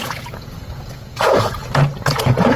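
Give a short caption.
Lake water splashing and sloshing as a plastic bucket is dipped and worked in the shallows, with scattered knocks and clicks.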